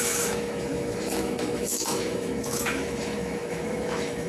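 Metal spoon scooping soft boiled moranga squash pulp with wet squishing scrapes, and knocking against a stainless steel bowl in a few sharp clinks as the pulp is tapped off.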